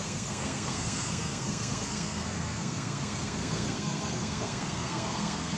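Steady outdoor background noise, a low rumbling hum under an even hiss, like distant road traffic.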